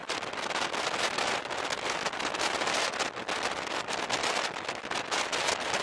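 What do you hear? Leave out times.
Running noise of an SJ night train heard from inside the coach: a dense, steady crackling rattle of wheels on rails.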